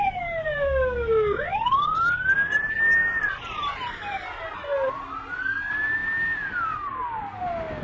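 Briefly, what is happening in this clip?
Police car siren in a slow wail.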